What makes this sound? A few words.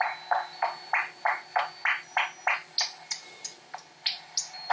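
bat calls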